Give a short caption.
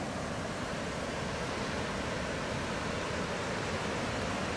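Steady rush of running water, growing gradually louder.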